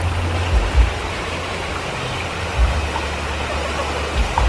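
Creek water running steadily, with a low uneven rumble underneath.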